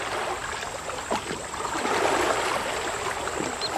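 Shallow river water softly splashing and sloshing around an elephant calf lying in it, stirred as an adult elephant's trunk nudges it, over a steady low rush of flowing water.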